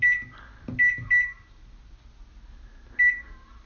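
Microwave oven keypad beeping as its number buttons are pressed: four short, high beeps, each with a light click, three within the first second and a half and one more near the end.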